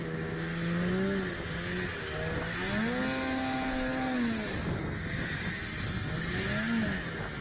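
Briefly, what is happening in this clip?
2004 Polaris RMK 800 snowmobile's two-stroke twin engine revving up and down repeatedly as the sled is ridden through deep powder, its pitch rising and falling with the throttle.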